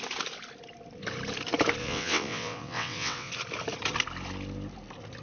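A boat's motor running low and steady, with scattered knocks and clicks over it.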